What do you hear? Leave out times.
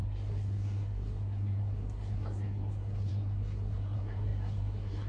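A steady low hum with a faint murmur of voices and scattered light clicks.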